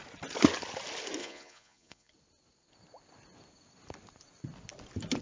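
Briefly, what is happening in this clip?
Water splashing and sloshing with knocks and clatter against the boat as a hooked barramundi is hand-lined in and scooped up in a landing net. The sounds are irregular.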